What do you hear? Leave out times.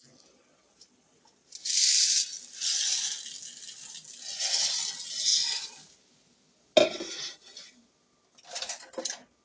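Kitchen clatter of dishes and utensils being handled.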